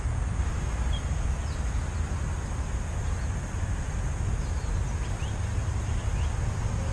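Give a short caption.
Wind rumbling on the microphone, with a few faint bird chirps and a thin steady high tone.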